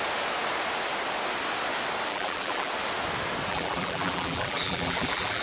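DR1A diesel multiple unit approaching: a low rumble builds from about two-thirds in, and near the end a high two-note whistle sounds steadily for about a second. Faint birds chirp over a steady outdoor hiss.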